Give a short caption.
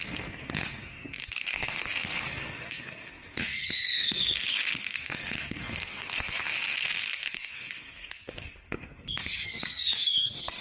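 Fireworks going off in quick succession.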